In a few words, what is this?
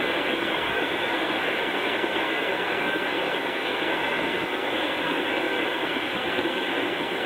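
freight train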